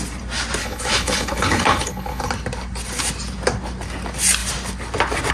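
Plastic engine intake tube being worked onto its fitting by hand: light rubbing with a few small clicks and knocks, the sharpest about two seconds in, over a faint steady low hum.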